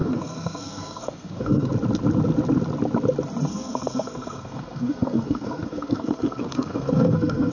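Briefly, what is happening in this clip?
Underwater breathing through a diver's regulator.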